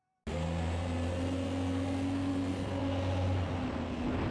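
Jetstream Headwater mini jet boat's 1053cc Yamaha four-stroke engine running steadily under way, heard from on board over the rush of water. It cuts in suddenly about half a second in.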